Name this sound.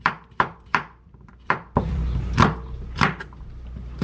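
knife chopping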